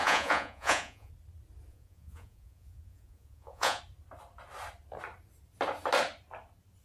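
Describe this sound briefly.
Wooden PERTRA set pieces being set down and shifted on a wooden base board: a string of separate wood-on-wood knocks and clacks at irregular intervals.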